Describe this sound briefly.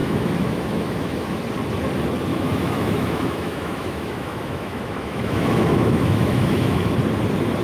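Rough Black Sea surf breaking and washing up a beach in a steady wash of noise.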